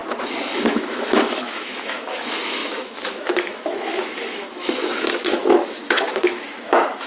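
Handling noise of hard plastic quadcopters being picked up, turned and set down on a table: scattered knocks, clicks and rustles, the sharpest knock about a second in and a cluster of smaller ones near the end.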